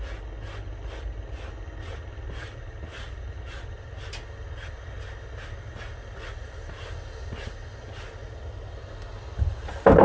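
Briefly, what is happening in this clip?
Handling sounds of millinery work: a felt hat, pins and a wooden hat block being moved on a wooden table, with scattered knocks and clicks.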